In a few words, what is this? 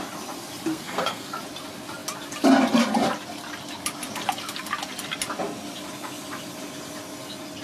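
simmering pot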